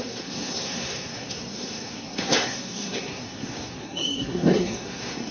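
Mail bags being packed in a sorting room: a steady background noise with rustles and knocks of handling, the loudest thuds about two and four and a half seconds in, and a short high beep about four seconds in.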